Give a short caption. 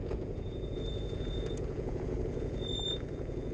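Motorcycle riding at a steady speed: the engine running under wind and road noise.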